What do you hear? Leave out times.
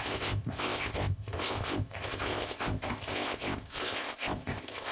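Slime being squeezed and pressed by hand, giving a loud, dense run of crackles and pops, broken by a few short pauses.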